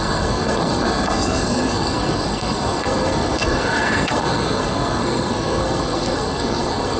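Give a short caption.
Insects chirring steadily in summer vegetation, a high even drone.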